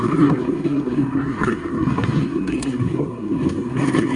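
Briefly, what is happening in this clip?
Lab vacuum homogenizer mixer running with water churning in its stainless vessel, a steady motor hum under the sloshing.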